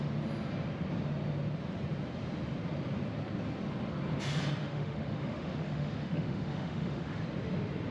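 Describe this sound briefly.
Steady hum and hiss of a large gym room.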